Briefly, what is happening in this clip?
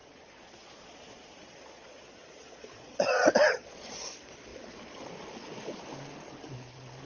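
Sea waves washing against a rocky shore, with wind on the microphone.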